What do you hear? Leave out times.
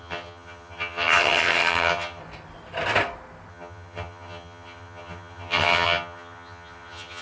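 Steel rebar hanging rods being slid through the holes in a Pit Barrel smoker's steel drum and set across the rim: a series of separate metal clinks and scrapes.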